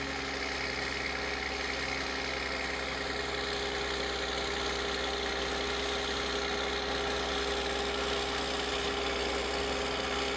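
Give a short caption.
Dvořák PB400 tractor's diesel engine running steadily under load as it pulls a plough through the field, growing steadily louder as it draws nearer.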